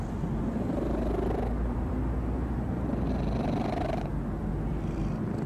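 Stray cat purring: a steady, continuous low rumble.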